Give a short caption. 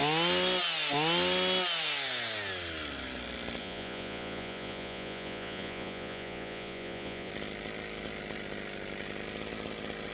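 Kioritz SRE3600 brush cutter's 36cc two-stroke engine idling.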